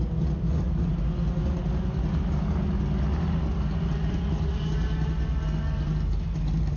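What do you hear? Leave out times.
Modified race car engine idling loud and steady, with engine revs rising and falling now and then.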